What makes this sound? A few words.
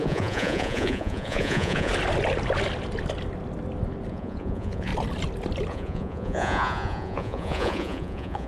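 splashing water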